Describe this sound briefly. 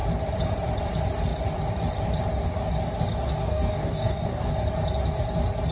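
Potter's wheel motor running at steady speed: a constant low hum with a steady whine over it.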